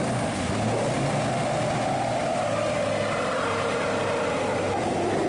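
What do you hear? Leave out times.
Mazda BT-50 ute's engine revving hard as it spins its wheels in a muddy rut.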